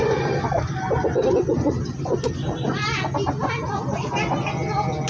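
Mixed flock of Brahma, Rhode Island Red and Black Australorp chickens clucking, with many short overlapping calls, loudest in the first second and a half.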